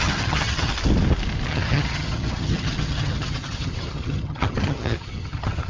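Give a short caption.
Mountain bike descending a muddy dirt trail, heard from a camera on the bike: steady wind rush on the microphone and a low rumble of tyres rolling over dirt.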